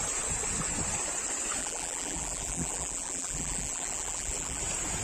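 Small mountain stream running, with a steady high-pitched insect chorus over it and some wind rumble on the microphone.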